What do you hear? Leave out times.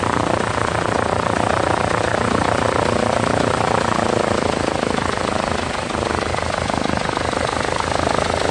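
Single-engine floatplane's propeller engine running steadily as the plane moves across the water on its floats, growing louder as it comes closer.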